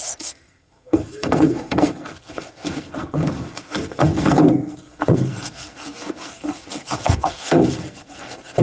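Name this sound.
brush scrubbing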